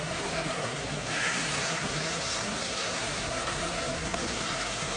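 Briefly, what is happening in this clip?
Jet aircraft noise on an airport ramp: a steady whine over a rushing hiss.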